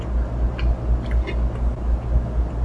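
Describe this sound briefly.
A fork and knife clicking against a plate a few times.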